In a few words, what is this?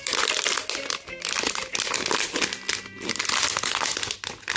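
candy wrapper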